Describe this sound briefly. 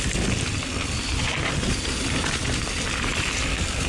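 Wind rumbling across a POV camera's microphone while a mountain bike rolls downhill over a wet, muddy trail, with scattered clicks and rattles from the bike.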